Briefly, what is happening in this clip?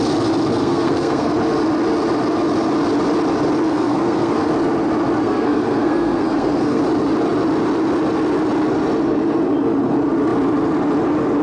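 Live amplified noise-drone performance: a loud, unbroken wall of distorted hiss and rumble with a low droning tone held throughout, with no beat or rhythm.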